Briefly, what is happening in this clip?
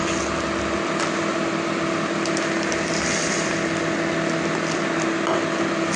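Coriander seeds being crushed under a wooden rolling pin inside a plastic bag.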